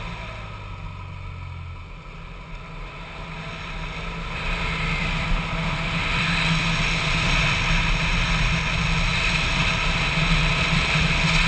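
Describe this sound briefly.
Motorcycle engine running under way, with wind rushing over the camera. The sound swells and eases a few times along the ride.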